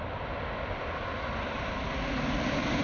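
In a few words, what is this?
jet engine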